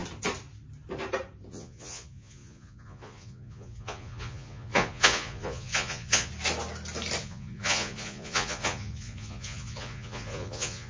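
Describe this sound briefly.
Packing tape being peeled off a new printer and packaging handled: irregular clicks, knocks and scraping.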